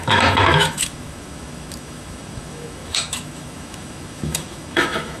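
Kitchen scissors being handled and snipping into soft bread dough. A short cluster of knocks and clicks with dull thuds comes near the start, a single sharp click about halfway, and a couple of soft snips near the end.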